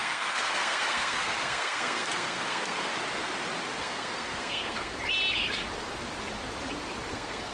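Steady outdoor hiss of woodland ambience that slowly fades, with a short bird chirp about four and a half seconds in.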